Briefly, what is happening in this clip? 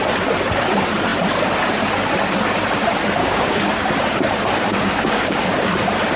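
Steady rush of running water from a small stream.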